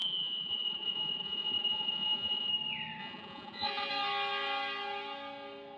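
Diesel locomotive horn of an arriving passenger train, one long multi-tone blast starting about three and a half seconds in. Before it, a long high squeal that slides down in pitch and stops about two and a half seconds in.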